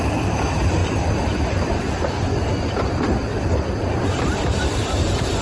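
Miniature steam railway train running along the track, heard from an open carriage: a steady low rumble from the wheels with irregular clicks as they pass over the rail joints.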